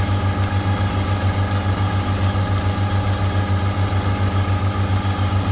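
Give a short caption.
Colchester metal lathe running steadily, a low motor hum with a whine of gear tones over it.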